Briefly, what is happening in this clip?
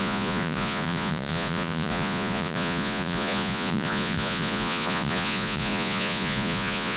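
Steady rushing of flowing water, like a stream or channel, with a few faint ticks over it.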